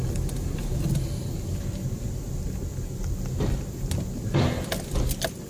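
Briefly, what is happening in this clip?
Car's engine and tyres rumbling steadily, heard from inside the cabin as the car drives slowly forward.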